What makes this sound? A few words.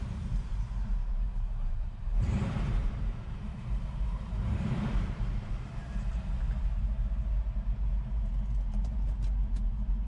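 truck engine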